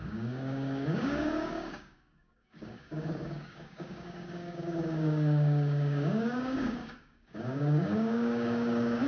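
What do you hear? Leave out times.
Cordless drill drilling into a wall.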